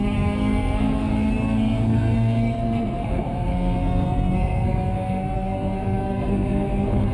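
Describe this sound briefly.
Mazda Miata race car's four-cylinder engine heard from inside the cabin, pulling hard.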